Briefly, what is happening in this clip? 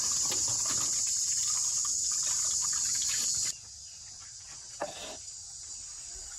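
Crickets chirp steadily throughout.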